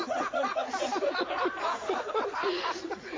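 Several people laughing at once, their laughs overlapping without a break.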